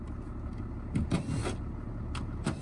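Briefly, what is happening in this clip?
Sharp metallic clinks and knocks from a cordless drill, sockets and bolts being worked on the aluminium cover of a Tesla Model 3 battery pack, scattered irregularly, over a steady low rumble.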